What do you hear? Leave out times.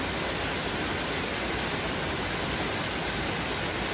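Steady, unchanging rush of a small waterfall plunging into a pool.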